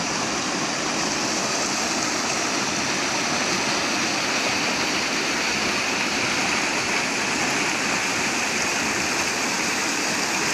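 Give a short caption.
Shallow rocky creek rushing over stones and small riffles.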